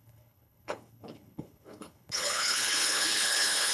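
Cordless drill-driver driving a screw into a TV's back cover: a few light taps as the screw is set, then about two seconds in the motor spins up with a short rising whine and runs steadily.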